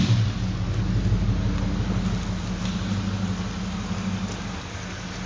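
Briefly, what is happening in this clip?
Supercharged Holden SS Commodore V8 running through a burnout on wet concrete.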